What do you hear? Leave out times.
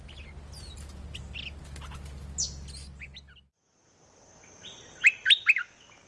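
Caged stripe-throated bulbul decoy calling.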